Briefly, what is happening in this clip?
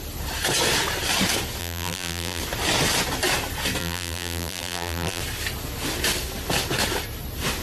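Shovels scraping and knocking on a truck bed as a load of sand is shovelled off by hand.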